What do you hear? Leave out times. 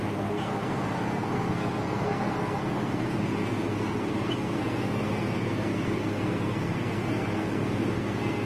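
Case tractor's diesel engine running steadily while driving, heard from inside the cab.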